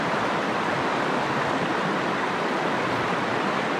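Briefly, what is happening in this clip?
Shallow stream running over rocks and gravel, a steady rush of water, with now and then a brief click or knock.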